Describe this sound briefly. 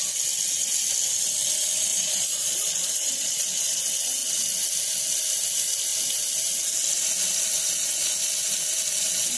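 Tap water running in a steady stream into a stainless steel sink, splashing over a paintbrush that is being rinsed out.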